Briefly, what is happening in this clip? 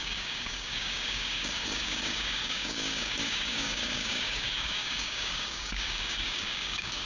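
Enduro dirt bike engine heard from the rider's helmet, revving up and easing off as it rides a rough trail, over a steady rush of wind on the microphone.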